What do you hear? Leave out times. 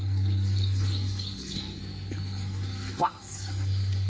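Outdoor backyard ambience: a low, steady rumble that swells and fades.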